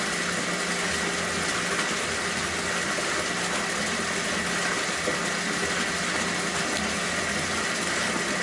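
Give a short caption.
Steady hum of a water pump with running water from an aquaponics system, unchanging throughout, with a thin high whine over it.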